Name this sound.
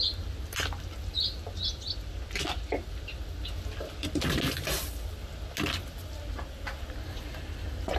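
food splashing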